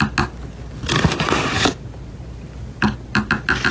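Metal spoon tapping and scraping against a clear plastic tub as powdered pearl pigment is spooned onto mica powder: a few light clicks, a short scrape with a brief squeak about one and a half seconds in, then a quick run of taps near the end.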